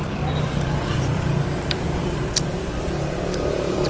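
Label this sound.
vehicle engine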